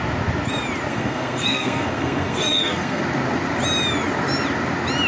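Young kitten meowing about six times, roughly once a second: thin, high-pitched calls that each rise and then fall in pitch.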